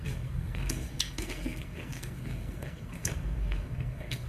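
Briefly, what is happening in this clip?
Close-miked chewing and wet mouth sounds of a person eating rice and curry by hand, with scattered small clicks and smacks.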